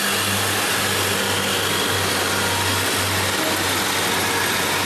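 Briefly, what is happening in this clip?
Diesel multiple unit passing close on the near track, its underfloor diesel engines running with a steady low hum.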